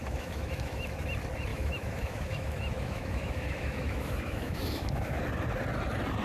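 Wind buffeting the microphone of a moving bicycle, with the rumble of its tyres on the paved path and a light, even ticking about four times a second in the first couple of seconds. The noise swells louder near the end.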